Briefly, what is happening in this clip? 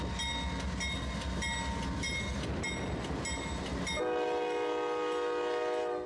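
CSX freight train's diesel locomotives sounding their air horn for a grade crossing.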